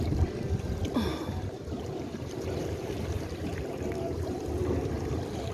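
Shallow seawater lapping and trickling over pebbles at the water's edge, over a steady low rumble.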